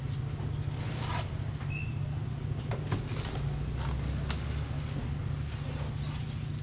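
Outdoor street noise at a market stall: a steady low rumble with scattered knocks and clatter on top.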